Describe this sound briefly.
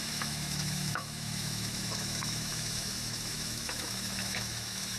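Raw chicken pieces sizzling steadily on the grate of a hot charcoal grill, with scattered clicks of metal tongs.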